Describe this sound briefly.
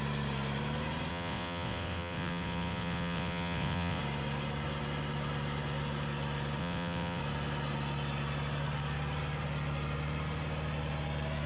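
Thaco Foland truck's diesel engine idling.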